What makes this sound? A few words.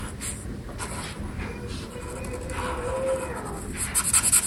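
marker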